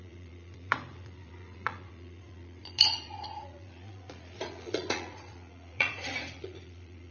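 Metal spoon clinking and scraping against a steel plate while spreading pizza sauce over the dough: a handful of sharp clinks and short scrapes, the loudest about two and a half seconds in, over a steady low hum.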